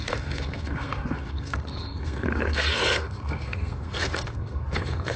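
Small carbon-steel fixed-blade knife slicing through a hand-held sheet of paper in a sharpness test: a few short scraping, rustling cuts, the longest about two and a half seconds in, with light ticks of the paper between them.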